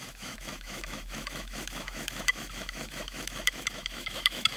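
Bow drill spinning a wooden spindle in a wooden hearth board, the bow sawing back and forth in a steady, fast rubbing rhythm with sharp squeaks now and then. It is still the squeaky, dry sound of the early stage, not yet the dry binding that marks enough friction heat for an ember.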